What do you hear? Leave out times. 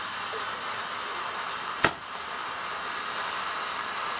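A garden firework hisses steadily as it spouts sparks.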